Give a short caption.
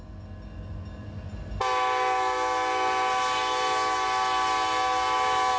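Kansas City Southern freight locomotive's multi-note air horn sounding the grade-crossing signal.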